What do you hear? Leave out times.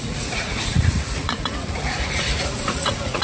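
Hand tools clicking and clinking on a motorcycle's rear sprocket and chain during a chain-and-sprocket fitting, with a handful of sharp metallic clicks spaced irregularly.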